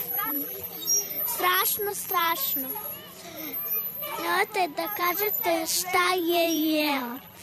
Zemun, (Children's poem) Belgrade - Decija pesmica (Childern's poem)